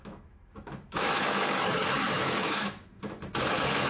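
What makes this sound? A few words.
power driver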